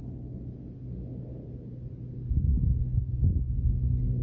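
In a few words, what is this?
engine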